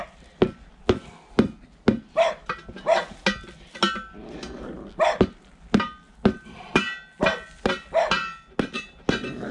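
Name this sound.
hammer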